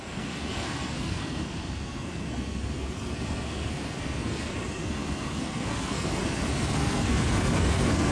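Ocean surf: waves breaking and rushing in, a steady wash that grows louder toward the end as a larger wave breaks.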